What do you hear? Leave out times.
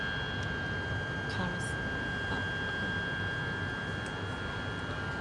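KTM commuter train carriage in motion: a steady running rumble from the wheels and drive, with a constant high whine over it.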